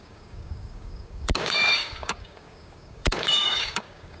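Two rifle shots from an H&K SL8 semi-automatic .223/5.56 rifle, a little under two seconds apart. Each shot is followed within a fraction of a second by ringing metallic clangs as steel targets are hit.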